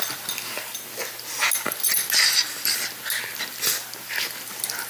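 A Rottweiler puppy and a small dog play-fighting: a run of short, irregular play noises from the dogs, busiest about two seconds in.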